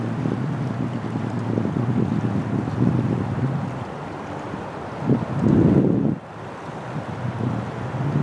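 Wind buffeting the microphone in uneven gusts, strongest about five to six seconds in, over a faint steady low hum.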